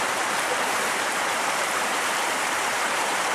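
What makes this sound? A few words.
river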